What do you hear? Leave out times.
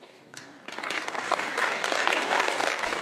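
Audience applauding.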